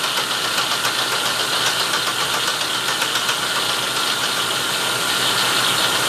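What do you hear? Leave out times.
Milling machine spindle running while its cutter takes a trial cut along the edge of a quarter-inch steel plate: a steady machine hum with a fine rapid chatter of the cutter in the steel.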